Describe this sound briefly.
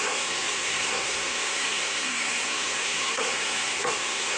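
A chef's knife chopping vegetables on a cutting board: about a dozen sharp, irregular taps.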